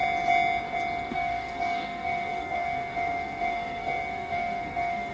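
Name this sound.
crossing bell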